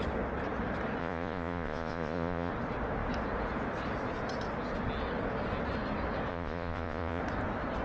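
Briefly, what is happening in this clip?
Steady outdoor background noise with faint, distant voices.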